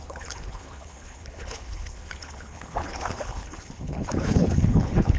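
Water lapping and dripping against a kayak hull and paddle, with many small splashy ticks. Wind buffets the microphone, growing louder over the last second or two.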